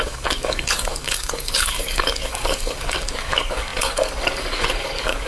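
Close-miked chewing of spiced roast chicken, heard as a dense, irregular run of short mouth clicks and smacks.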